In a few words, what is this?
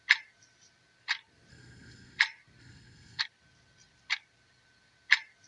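clock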